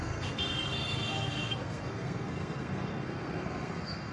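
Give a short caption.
Steady street traffic noise.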